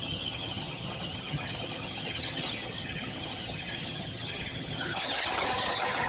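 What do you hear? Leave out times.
Electric drive motor and gearbox of a WPL D12 RC mini truck whining steadily as it crawls, with its tyres crackling over dry leaves and twigs.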